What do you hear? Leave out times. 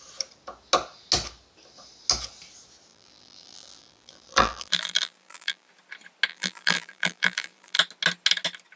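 Steel hobby-knife blade scraping and picking rust and grime out of the recessed cast-iron lettering on a bolt cutter handle.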